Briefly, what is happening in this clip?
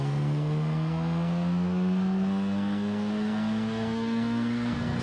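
Honda Civic Type R FK8's turbocharged 2.0-litre four-cylinder engine making a full-throttle pull on a chassis dyno, its note rising steadily in pitch.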